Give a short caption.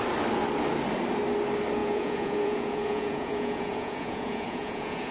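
Red-and-grey LHB passenger coaches of an express train running through a station at speed without stopping.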